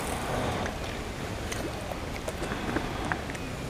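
A few faint, short clicks and handling noises as a just-landed shad is taken in hand and unhooked, over a low steady background hiss.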